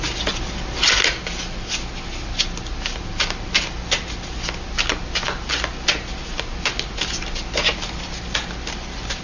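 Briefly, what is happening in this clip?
A deck of tarot cards being shuffled by hand.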